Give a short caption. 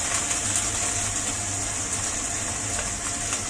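Marinated milkfish (bangus) frying in hot oil in a wok: a steady sizzling hiss with scattered small crackles and pops.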